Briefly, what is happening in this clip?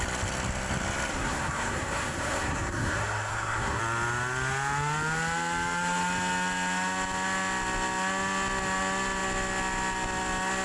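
Small engine of a used GE2KC brush cutter running.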